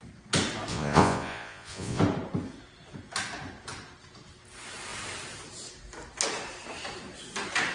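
A run of separate knocks and thuds as a long piece of angle trim is handled and laid along the edge of a foam-board sign. The loudest knock comes about a second in, with quieter ones after it.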